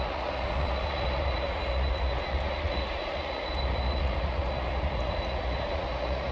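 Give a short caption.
Boeing 767 jet engines idling, a steady high whine over a broad rush and low rumble.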